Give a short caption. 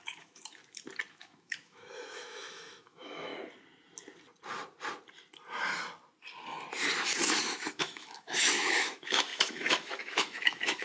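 Close-up wet chewing and lip-smacking of a person eating a mouthful of white rice and raw yellowtail sashimi: many small irregular moist clicks, with a few louder breaths in between.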